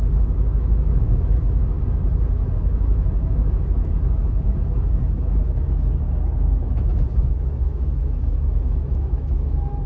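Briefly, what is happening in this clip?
Trabant 601's two-stroke twin-cylinder engine running steadily as the car drives along, heard from inside the cabin together with road noise.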